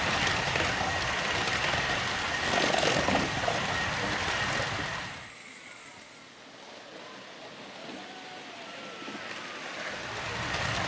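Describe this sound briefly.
5-inch gauge live-steam model of an LNER A4 locomotive running on a raised track with its riding car, a steady running noise of engine and wheels heard from on board.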